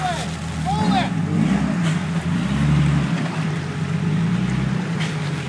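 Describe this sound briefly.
Jeep Cherokee engine running as the Jeep wades through deep water, its revs swelling a few times.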